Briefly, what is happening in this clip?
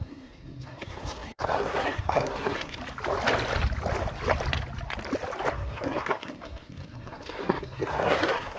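Water splashing and sloshing as people wade through a shallow river, in irregular swishes.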